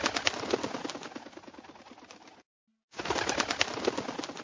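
Bird's wings flapping, a rapid fluttering clatter heard twice. Each run starts loud and fades out over about two and a half seconds, with a short silent break about halfway through.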